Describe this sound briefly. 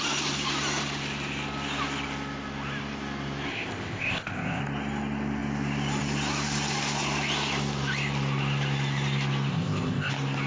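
Radio-controlled monster truck driving over a dirt yard, with loud surges of motor and tyre noise as it speeds about.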